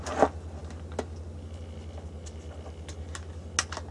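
Scattered clicks and knocks of a rifle and gear being handled on a wooden shooting bench, the loudest a knock about half a second in. A low steady hum runs underneath.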